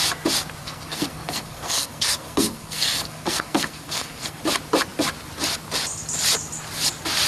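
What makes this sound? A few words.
paintbrush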